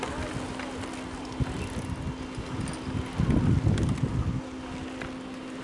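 Wind buffeting the microphone outdoors, with a stronger gust of low rumble a little past the middle. A steady low hum runs underneath.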